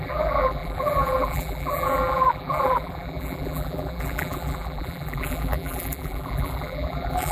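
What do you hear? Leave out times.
Domestic hen calling.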